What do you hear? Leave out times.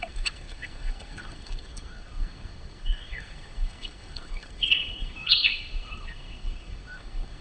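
Birds calling.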